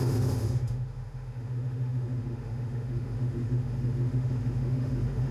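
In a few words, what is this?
car engine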